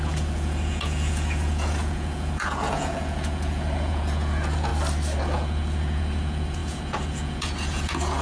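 A steel ladle stirring bean gravy in a steel pot, clinking sharply against the pot about five times, the loudest about two and a half seconds in, over a steady low hum.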